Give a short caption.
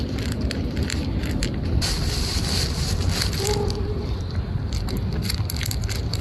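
A cat crunching dry kibble: irregular sharp crunches and clicks of chewing, over a low steady background rumble.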